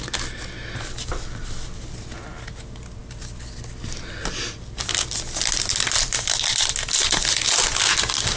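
A Bowman's Best trading-card pack wrapper being torn open and crinkled by hand. Light rustling handling comes first; then, about halfway in, a dense crackling stretch of tearing lasts roughly three seconds.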